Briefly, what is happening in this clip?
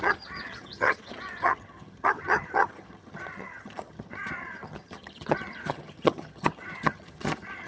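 Birds calling outdoors.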